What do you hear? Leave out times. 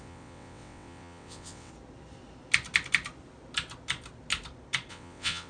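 Computer keyboard keys being pressed while a Windows login password is typed.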